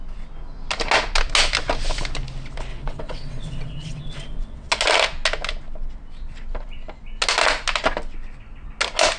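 Plastic dog treat puzzle toy clattering on a tile floor as a dog noses and paws at its sliding and flip-up covers to get at hidden treats: four short flurries of clicks and knocks.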